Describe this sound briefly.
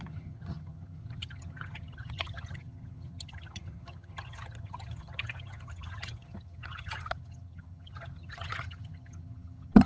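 Hands sloshing and splashing through shallow muddy water, groping in the mud for fish, in irregular short splashes.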